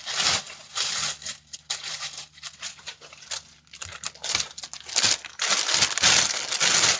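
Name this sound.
plastic bag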